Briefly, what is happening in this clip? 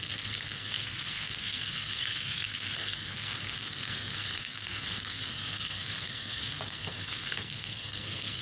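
Half a kilo of raw minced meat sizzling steadily in hot oil with softened onions, just added to the pan, while a slotted spatula stirs it with occasional scrapes and clicks against the pan.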